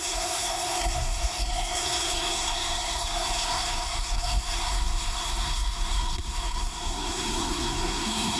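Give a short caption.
Handheld electric drill boring into a wooden fence post.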